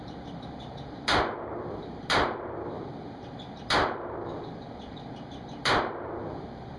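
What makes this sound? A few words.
handgun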